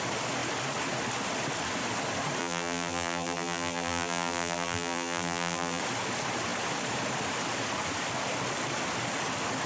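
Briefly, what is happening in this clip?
Steady rush of a flowing stream, even and unbroken with no separate splashes or knocks.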